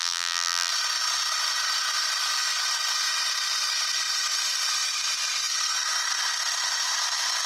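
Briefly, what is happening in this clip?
Large angle grinder cutting stone.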